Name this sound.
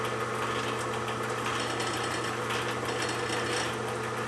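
milling machine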